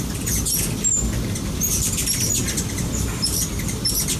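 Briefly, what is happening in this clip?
Ruby-throated hummingbirds at a feeder giving many short, high squeaky chips and scratchy chattering calls.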